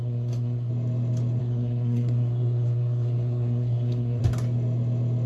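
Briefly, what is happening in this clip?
Small 4-inch handheld electric fan running, a steady low motor hum that does not change, with a few light clicks and taps as it is handled.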